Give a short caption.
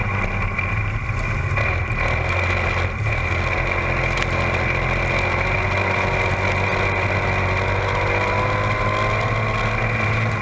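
Dirt-track spec modified race car's engine running, heard from on board in the open cockpit.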